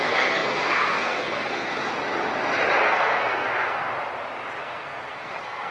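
Boeing 787 Dreamliner's twin jet engines running at taxi power as the airliner rolls away, a steady jet rush that eases a little about halfway through.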